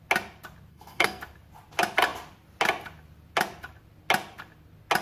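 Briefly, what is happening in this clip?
Carbureted outboard's choke solenoid clicking as it is energized again and again with a jump wire.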